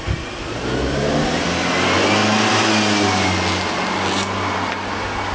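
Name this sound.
car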